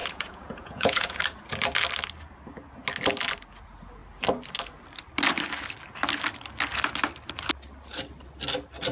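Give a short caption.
A wood chisel snapping off thin slices of pitch pine left between saw kerfs in a beam, making a run of irregular sharp cracks and snaps of splitting wood. The blade scrapes along the bottom of the notch.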